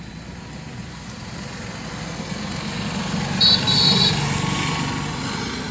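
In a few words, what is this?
traffic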